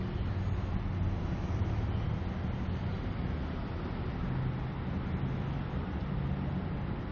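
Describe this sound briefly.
Steady city traffic noise with a low engine hum.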